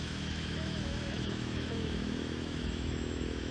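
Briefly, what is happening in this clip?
Steady low engine rumble.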